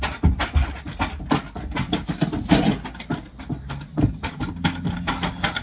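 Irregular clicks and knocks of small plastic makeup containers being rummaged through and picked up from a table.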